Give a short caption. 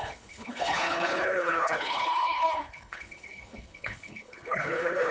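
Sheep bleating, about ten separate calls from several animals, one held longer than the rest, as the flock crowds the hay rack at feeding time.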